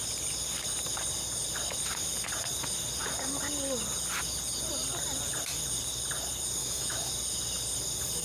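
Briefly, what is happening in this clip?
A steady chorus of night insects, crickets, a layered high-pitched trilling that never lets up. A few sharp clicks stand out over it now and then.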